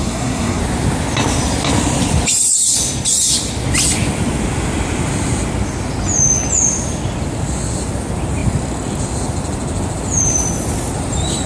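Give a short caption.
A bird calling.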